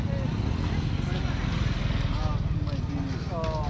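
Busy street-market bustle: voices of shoppers and vendors nearby, clearer in the second half, over the low running of a motorbike engine passing through the lane.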